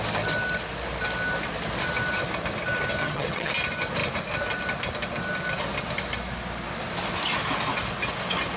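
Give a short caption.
Komatsu D37EX crawler dozer's diesel engine running steadily as the machine pushes dirt and rock with its blade.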